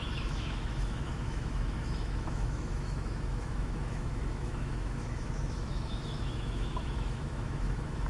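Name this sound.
songbird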